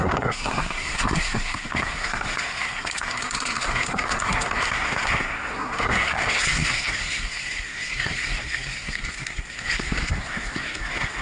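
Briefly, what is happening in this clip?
Mountain bike riding down a trail: tyre noise and the rattle of the bike, with scattered clicks and knocks. It is louder.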